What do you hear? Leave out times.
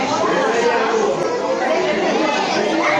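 Indistinct chatter of several people talking at once in a large hall, no single voice clear.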